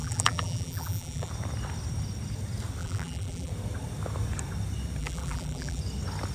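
A few scattered footsteps and scuffs on gravelly dirt, over a low steady rumble and a faint steady high-pitched whine.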